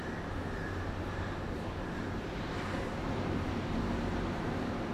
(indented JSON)
{
  "title": "Bambalapitiya, Colombo, Sri Lanka - Balcony morning sounds Sinhala-Tamil NY in Sri Lanka",
  "date": "2012-04-13 09:30:00",
  "description": "Soundscape from my balcony in Colombo on the morning of the Sinhala-Tamil New Year. The usual suspects are there, a srilankan broom brushing the leaves away, the crows, the chipmunks and various other birds that I can't name including a very close visitor towards the end of the track. Its much quieter than usual because its a holiday and its the only day of the year that I haven't seen any buses (the noisiest most dangerous things around) on the road. You can even hear the waves of the sea if you listen carefully.",
  "latitude": "6.89",
  "longitude": "79.86",
  "timezone": "Asia/Colombo"
}